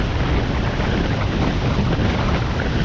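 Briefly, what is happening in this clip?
Steady wind noise buffeting the microphone of a camera on a moving motorcycle, a loud even rush heaviest in the low end.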